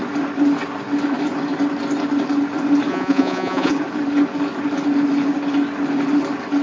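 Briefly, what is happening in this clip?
A steady low hum with an even rushing water-like noise and scattered faint clicks.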